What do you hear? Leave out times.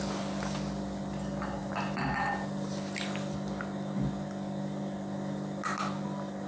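Chalk being chewed in the mouth, close to a lapel microphone, with sparse small crunches and clicks.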